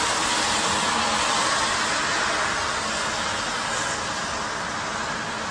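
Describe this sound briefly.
Street traffic on wet city roads.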